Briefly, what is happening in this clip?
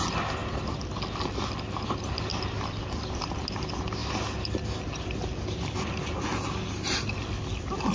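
Sheep eating pellet treats out of a hand-held plastic dish.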